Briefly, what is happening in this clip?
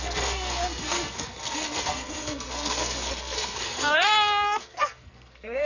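A woman's voice talking and laughing in short spells, over a steady low rumble of wind on the microphone.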